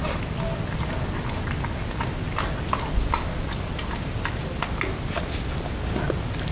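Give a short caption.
A mixed-breed dog gnawing and chewing a frozen raw turkey steak.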